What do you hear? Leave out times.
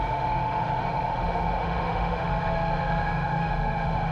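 Diesel engine of a 1942 Diamond T 980 heavy wrecker, a Hercules six-cylinder, pulling the truck along the road.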